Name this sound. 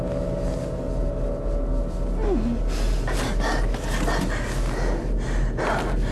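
woman breathing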